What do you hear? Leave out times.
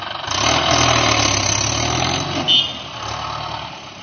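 Tractor diesel engine working under load as it drags a land leveler through loose soil. The engine note swells and eases repeatedly as the tractor pushes into and backs off the heaps.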